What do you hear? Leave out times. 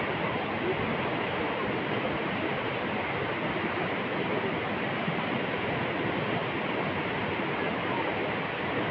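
Steady rushing noise of flowing river water.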